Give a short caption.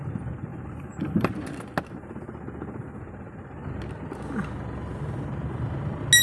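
Car driving on a paved road, heard from inside the cabin: a steady low rumble of engine and tyres.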